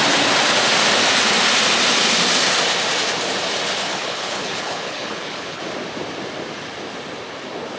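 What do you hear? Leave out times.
Freight train of covered hopper wagons rolling past.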